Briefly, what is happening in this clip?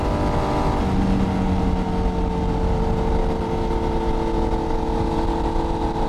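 Honda CB650R's inline-four engine running at cruising speed from the rider's seat.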